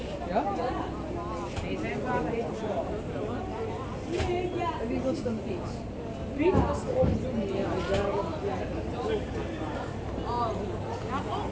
Maastricht, Pays-Bas - Local market
On the main square of Maastricht, there's a local market, essentially with food trucks. Discreet people buy meal in a quiet ambiance.
Maastricht, Netherlands